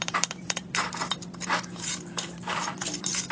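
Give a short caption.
Steel brick trowel clinking and scraping on bricks and wet cement mortar: many quick taps and scrapes as bricks are set and the mortar is spread and trimmed.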